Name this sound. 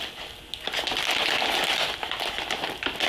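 chip bag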